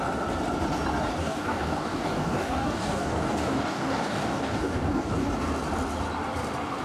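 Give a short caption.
Street trams passing close by on their rails.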